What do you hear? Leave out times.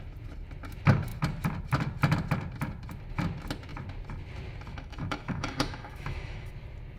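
Irregular small clicks and taps of a screwdriver and fingers against the POS terminal's motherboard, cable connectors and plastic case.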